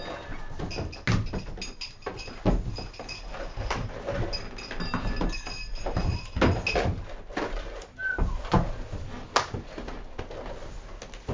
Sound effects > Objects / House appliances
People interaction noise bus
A series of me recording multiple takes in a medium sized bedroom to fake a crowd. Clapping/talking and more original applause types, at different positions in the room. Recorded with a Rode NT5 XY pair (next to the wall) and a Tascam FR-AV2. You will find most of the takes in the pack.
object, crowd, XY, indoor, noise, solo-crowd, FR-AV2, NT5, silent, processed, mixed, Tascam, Rode